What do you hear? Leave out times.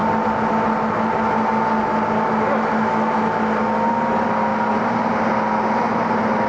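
Motorboat engine running steadily at water-skiing tow speed, a constant hum whose pitch shifts slightly now and then, over the rushing water of the boat's wake.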